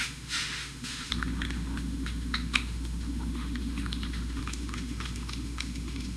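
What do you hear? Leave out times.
Domestic cat eating wet food from a bowl: quick, faint, wet chewing and lip-smacking clicks, many in a row.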